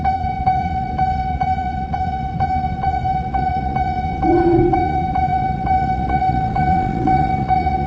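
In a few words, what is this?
crossing bell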